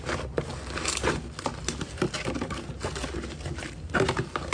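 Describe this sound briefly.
Hands tearing, kneading and pressing slime: a run of sharp pops and clicks as trapped air pockets burst, with a crackling, tearing texture through the first part while a grainy crunchy slime is pulled apart. Later the pops come more sparsely and evenly.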